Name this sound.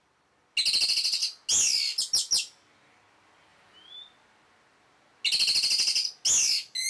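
thrush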